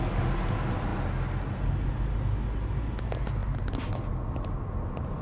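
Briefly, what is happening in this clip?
Road noise heard from inside a moving car: a steady low rumble of engine and tyres.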